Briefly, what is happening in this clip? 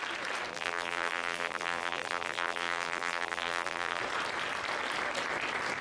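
Audience applauding steadily.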